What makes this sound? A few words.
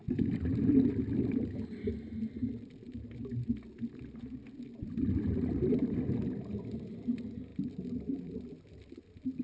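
scuba bubbles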